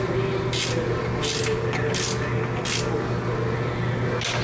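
Hand ratchet turning a fuel injection pump mounting bolt: short runs of ratcheting clicks about every three-quarters of a second, then a sharp metal clack near the end, over a steady low hum.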